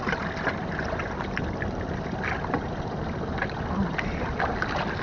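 Seawater sloshing and lapping against concrete breakwater cube blocks, with many light splashes and clicks scattered through.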